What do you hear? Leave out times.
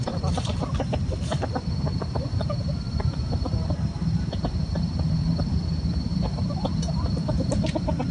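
Wild junglefowl clucking quietly as they forage.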